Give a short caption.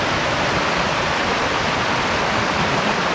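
Small creek cascading down a rocky channel: a steady rush of tumbling water.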